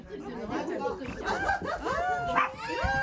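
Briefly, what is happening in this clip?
Excited chatter of young children and adults talking over one another.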